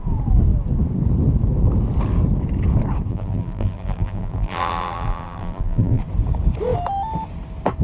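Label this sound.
RC plane motor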